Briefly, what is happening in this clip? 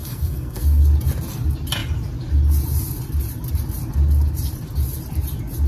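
A metal spoon scraping and knocking against a stainless steel mesh colander as cooked rice is scooped out, with a few sharp clicks, over a steady high hiss.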